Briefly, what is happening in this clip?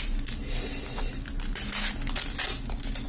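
Paper-and-plastic blister sleeve of a Pokémon booster pack being torn and pulled apart by hand: a run of irregular crinkles and rips, a few of them sharper.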